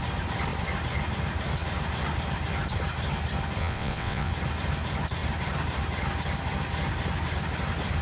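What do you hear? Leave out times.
General Electric U23B diesel-electric locomotive, its turbocharged V12 FDL diesel running steadily, a deep even rumble with a faint steady high whine over it and occasional sharp ticks.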